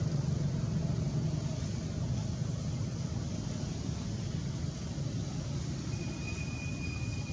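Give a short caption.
Steady low rumble of motor vehicle traffic outdoors.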